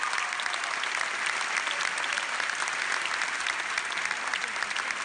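Large theatre audience applauding steadily, a dense patter of many people clapping at once for a curtain call.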